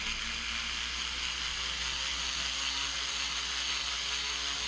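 Rotary tool running steadily, its soft buffing wheel polishing the clear-coated plastic of a model truck cab with polishing compound.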